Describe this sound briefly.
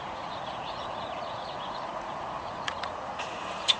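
Small birds chirping and twittering in scattered bursts over a steady background hum.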